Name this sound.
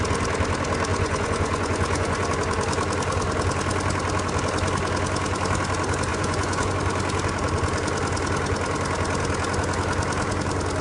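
tractor engine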